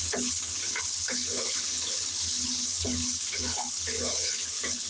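Mixed vegetables sizzling in hot oil in a non-stick wok while being stirred with a wooden spatula, with a steady hiss and repeated soft scrapes and knocks of the spatula against the pan.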